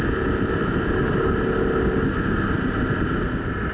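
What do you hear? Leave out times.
BMW GS boxer-twin motorcycle running at a steady cruise, heard from on the bike, with wind and road noise; an even, unchanging engine note with no revving.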